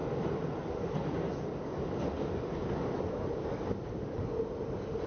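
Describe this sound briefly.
Subway train on the 7 line.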